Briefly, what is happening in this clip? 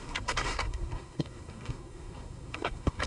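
Scattered small clicks, taps and rattles of pliers and component leads handled against a metal amplifier chassis during capacitor replacement.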